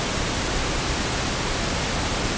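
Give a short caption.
Steady, unchanging noise hiss spread evenly from the lows to the highs, with no pitch, rhythm or change in level.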